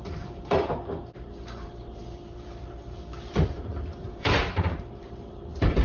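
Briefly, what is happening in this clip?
Kitchen cabinet doors opening and closing while cleaning products are taken out from under the sink: a string of separate knocks and clunks.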